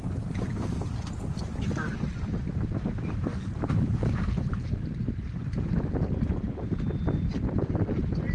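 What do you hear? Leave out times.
Wind buffeting the camera microphone on an open boat at sea, a steady low rumble.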